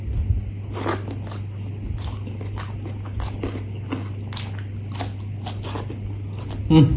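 Close-up eating sounds: a person biting and chewing a mouthful of rice and curry, with many small, irregular crunches and wet mouth clicks over a low steady hum.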